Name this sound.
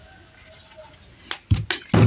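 airbrush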